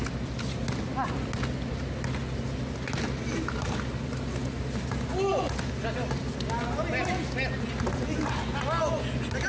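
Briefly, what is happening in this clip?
Basketball dribbled and bouncing on an outdoor hard court, a string of sharp bounces at an uneven pace, with players shouting and talking over a steady low hum.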